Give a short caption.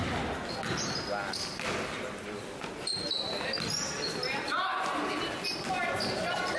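Basketball game sound in a gymnasium: a ball dribbling on the hardwood floor, with many voices of players and spectators calling out, echoing in the large hall.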